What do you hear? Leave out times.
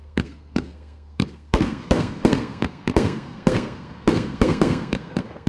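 Riakeo Shameless compound firework cake, 101 shots from 30 mm tubes, firing: rapid volleys of shots launching and bursting with sharp cracks.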